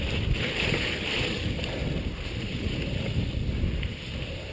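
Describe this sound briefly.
Mountain bike riding over a gravel and wet-snow track: tyre noise and the bike rattling over the bumps.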